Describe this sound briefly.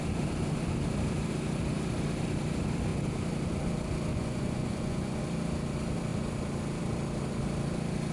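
Motorcycle engine running steadily at road speed under wind rush, heard from the rider's own bike.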